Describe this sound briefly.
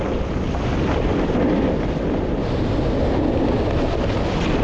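Snowboard riding down a groomed run of soft snow: a steady scraping rush of the board on the snow mixed with wind buffeting the camera microphone, rising and falling in waves.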